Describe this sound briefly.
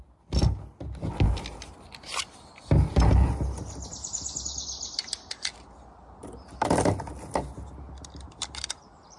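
Thunks and clicks of a SAR K2-45 pistol and its ammunition being handled on a folding table.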